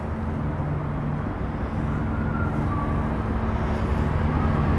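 A motor or engine running with a steady low hum, a few held tones over a noisy wash, slowly growing louder.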